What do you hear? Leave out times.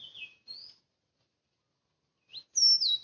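Oriental magpie-robin singing: phrases of varied clear whistles and downslurred notes, broken by several short pauses.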